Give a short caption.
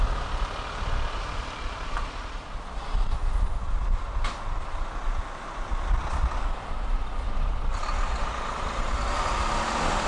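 Renault articulated lorries driving past close by.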